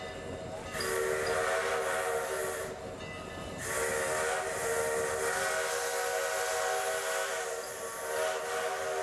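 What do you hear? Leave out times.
Southern Railway 2-8-0 No. 154's steam whistle blowing several long blasts of a multi-note chord with short breaks between them: the warning sequence for a road crossing. Hissing steam fills the gaps.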